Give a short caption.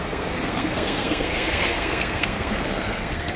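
Small sea waves lapping and washing among shoreline rocks.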